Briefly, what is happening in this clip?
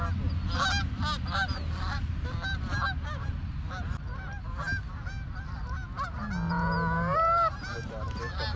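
Flock of Canada geese honking, many short overlapping calls.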